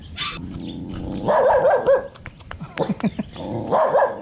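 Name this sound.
dog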